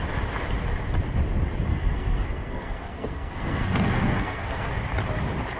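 Wind buffeting the microphone while skis slide and scrape over packed piste snow, the skier picking up speed. The noise grows louder about three and a half seconds in.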